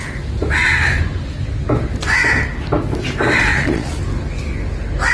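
A crow cawing four times at intervals of one to two seconds, with a few faint clicks between the calls.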